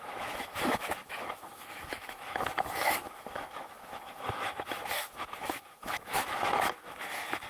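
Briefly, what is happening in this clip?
Irregular scraping and rustling of ski gear and clothing being handled close to the microphone.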